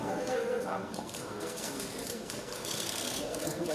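Several people talking at once in a busy room, with a few sharp clicks among the voices.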